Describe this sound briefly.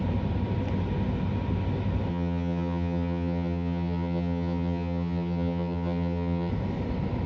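Steady rushing noise of a thunderstorm.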